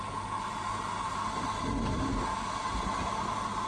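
Steady hiss of a small Bix gas burner firing the boiler of a Jensen 35 toy steam engine, with the water coming up to the boil and no steam yet. A soft low rumble comes about halfway through.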